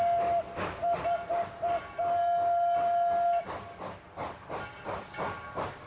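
Steam locomotive whistle blowing a long blast, four short toots, then another long blast, over a hiss of steam. The whistle stops a little past halfway, and the engine's exhaust chuffs at a steady beat as it moves off.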